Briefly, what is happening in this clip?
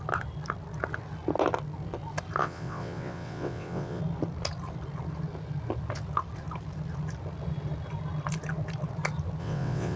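A person chewing crunchy snack food close to the microphone.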